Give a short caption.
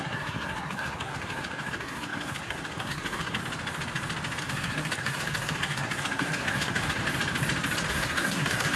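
Miniature steam locomotive hauling a passenger train past, its exhaust beating in a fast, even rhythm over the wheels running on the track.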